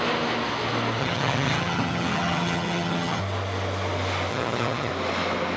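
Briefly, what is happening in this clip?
Lockheed C-130 Hercules four-engine turboprop flying low overhead: a loud, deep propeller drone whose pitch drops as it passes overhead and moves away.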